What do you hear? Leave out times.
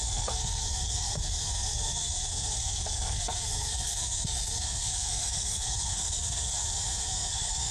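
Steady chorus of insects, a high even buzz that does not change, over a low rumble, with a handful of faint clicks.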